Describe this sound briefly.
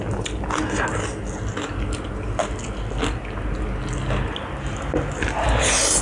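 Close-up eating sounds of green papaya salad with rice noodles: wet chewing and crunching of the shredded papaya, with sharp crunchy clicks and now and then a slurp of noodles.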